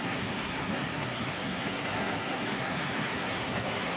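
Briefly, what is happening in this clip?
A steady rushing noise, even and without any rhythm.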